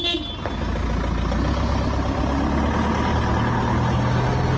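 A truck's engine running steadily at low revs.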